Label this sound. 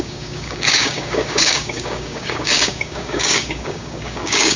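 slurping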